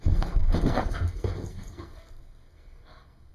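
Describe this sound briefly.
A Brittany puppy at rough play right at the microphone, with scuffling, rustling and bumps from the camera being jostled.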